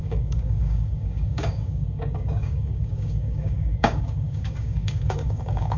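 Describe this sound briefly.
Plastic food containers and kitchenware being handled on a counter: scattered clicks and knocks.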